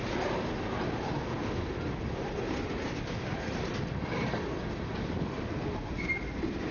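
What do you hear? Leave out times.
Empty coal train rolling past, its steel wheels running steadily on the rails with a continuous rumble and clatter from the empty cars.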